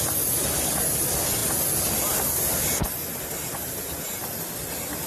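Steady hiss of small running model engines exhausting air or steam. A single sharp click comes about two and a half seconds in, and the hiss is a little quieter after it.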